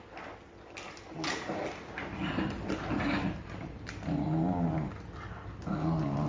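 Two dogs play-fighting, with low, rattling play growls in three bouts, the longest in the middle, and a few sharp clicks of mouthing and scuffling before them.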